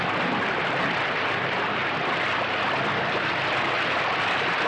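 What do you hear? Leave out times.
Steady rush of fast-flowing mountain river water, a loud even noise that does not let up.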